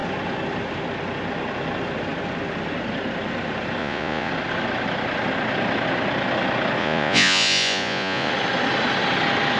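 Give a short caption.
1996 Volvo semi truck's diesel engine idling steadily.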